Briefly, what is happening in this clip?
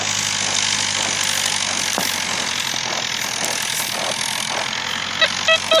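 Metal detector sounding its target tone.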